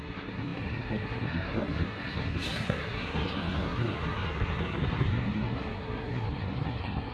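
Steady wind rumble buffeting the microphone, with a tank truck driving past close by, and a brief crackle nearly two and a half seconds in.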